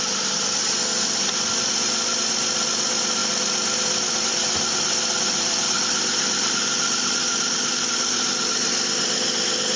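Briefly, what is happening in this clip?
Small benchtop belt sharpener running steadily, its motor humming under the hiss of the belt.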